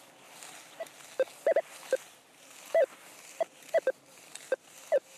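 Rutus Alter 71 metal detector sounding about a dozen short, mid-pitched beeps at irregular intervals as its coil is swept over meadow ground, a few in quick pairs. On its basic program it is chatty in real ground, signalling often.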